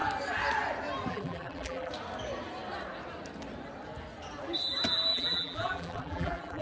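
Gym crowd chatter and players' voices, with one short referee's whistle blast about four and a half seconds in. Then a run of regular dull thumps, about three a second: a volleyball being bounced on the hardwood floor before the serve.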